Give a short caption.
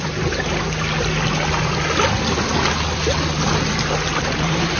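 Paddles splashing and water rushing as racing canoes and kayaks are paddled past at close range, with wind buffeting the microphone and a low steady drone underneath.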